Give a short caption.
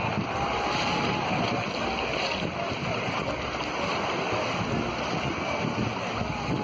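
Small waves washing onto a sandy beach, a steady wash, with wind noise on the microphone.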